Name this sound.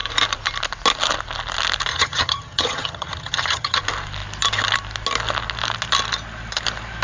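boiling pan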